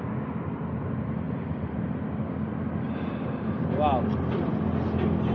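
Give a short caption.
Road traffic passing on a highway.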